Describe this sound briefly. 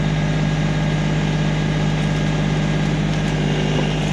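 John Deere compact tractor's diesel engine running steadily at working speed, powering the backhoe's hydraulics while the bucket digs a trench.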